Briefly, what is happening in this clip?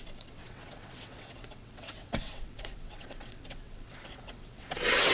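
Paper rustling and small clicks as a sheet of patterned paper is turned over and slid into place on a sliding-blade paper trimmer.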